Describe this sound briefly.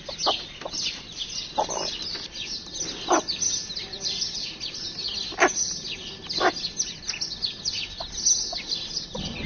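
Young chicks peeping continuously in rapid, overlapping high-pitched chirps, with occasional lower clucks from the mother hen and scattered short clicks.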